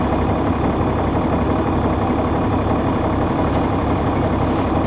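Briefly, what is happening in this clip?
Caterpillar C9 ACERT inline-six diesel of a 2004 Neoplan AN459 articulated bus running steadily, heard from inside the passenger cabin as an even hum. Faint clicks and rattles come and go.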